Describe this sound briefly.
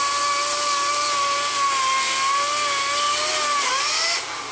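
Greenworks 18-inch 14.5-amp electric chainsaw cutting wood in three long runs. Its motor whine sags in pitch as the chain bites and climbs again as it frees, with short pauses between runs.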